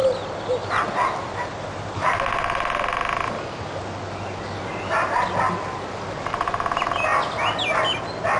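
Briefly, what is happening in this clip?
Birds chirping and a dog barking now and then.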